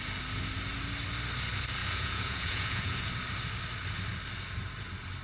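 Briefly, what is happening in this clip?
Motorcycle engine running while riding, its revs rising and falling repeatedly, over a steady rushing noise of wind on the mounted camera.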